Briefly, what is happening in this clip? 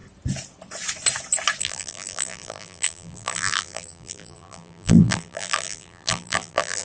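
Desi ghee being beaten by hand in a plastic bowl until creamy and butter-like: irregular wet squelching and slapping.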